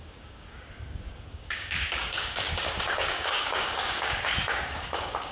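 Applause from a small group of people, many quick irregular hand claps. It starts about two seconds in and lasts about four seconds.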